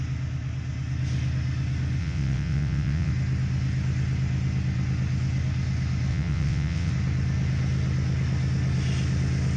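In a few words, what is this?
diesel locomotive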